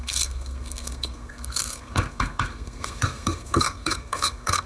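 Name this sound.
pen crushing flakes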